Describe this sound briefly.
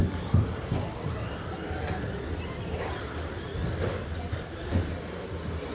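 Electric RC stock trucks racing on an indoor carpet track: motors whining and tyres rumbling steadily.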